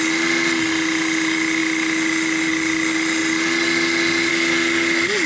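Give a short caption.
Work Sharp Ken Onion Elite belt sharpener running steadily with a high whine.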